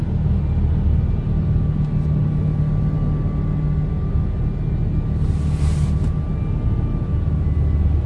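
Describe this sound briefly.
Heavy wheel loader with a front-mounted snowblower attachment running and throwing snow, a steady low rumble with a faint steady whine on top.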